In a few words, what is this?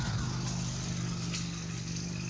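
vehicle engine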